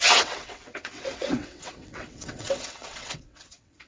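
Paper and packaging rustling as a shipping box is unpacked by hand: a louder rustle just after the start, then softer scattered rustles and light clicks that stop about three seconds in.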